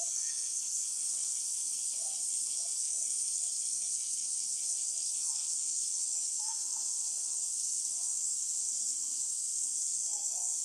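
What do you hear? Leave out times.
Steady, high-pitched insect chorus buzzing continuously, with faint distant voices underneath.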